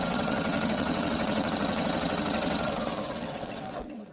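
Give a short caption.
Computerized sewing machine stitching a seam through fabric.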